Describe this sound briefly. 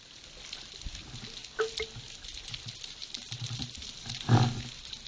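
Underwater sound during a breath-hold dive: a faint steady crackle of fine ticks, with a few short low sounds.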